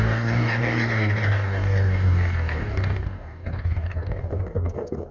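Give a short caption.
Grass kart engine running at racing speed, heard from the kart itself, its pitch rising and falling.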